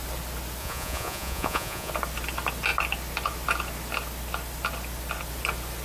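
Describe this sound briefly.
Small clicks and taps from a YELLOW JACKET TITAN charging manifold being handled as its valve handles are turned down tight, seating the nylon pistons against their brass seats.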